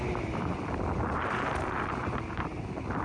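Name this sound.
car exhaust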